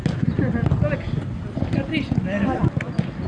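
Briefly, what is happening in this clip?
Footballs being kicked and passed on a grass pitch: a string of sharp, irregular thuds, with players' voices calling out in between.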